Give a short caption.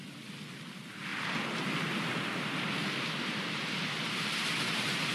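Ocean surf washing up on a sandy beach, a steady rushing hiss.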